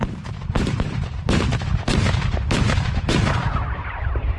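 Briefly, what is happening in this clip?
Black-powder Böller salute charges set on the ground, firing one after another.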